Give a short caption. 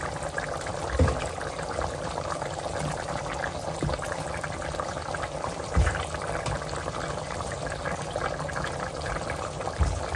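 Food sizzling steadily in a hot pan, with a few scattered knocks and clinks of a utensil against the cookware.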